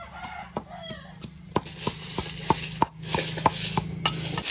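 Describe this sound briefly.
Metal pestle pounding chillies and garlic in a metal mortar.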